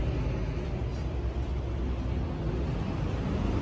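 Kitagawa bench drill press running with a steady low motor hum, the hum weakening near the end.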